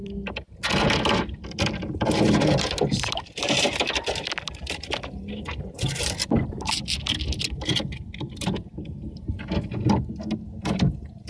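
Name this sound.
fishing net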